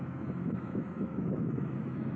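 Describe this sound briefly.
Footsteps on dry dirt over a steady low mechanical hum.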